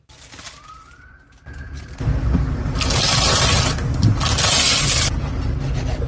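Plastic bag of soft bread rolls rustling and crinkling in two loud bursts about a second apart.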